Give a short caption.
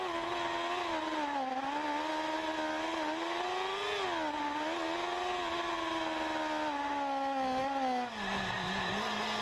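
Formula SAE race car engine at high revs, heard from a camera mounted on the car, its pitch rising and falling continuously as the car accelerates and slows through an autocross cone course.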